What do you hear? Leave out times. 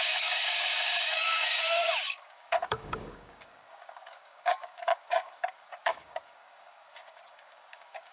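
Portable band saw cutting steel square tubing.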